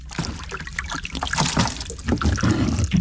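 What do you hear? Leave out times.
Small boat at sea: a steady low rumble of wind and water against the hull, with many irregular knocks and rattles.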